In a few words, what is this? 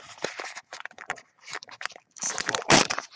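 card pack wrapper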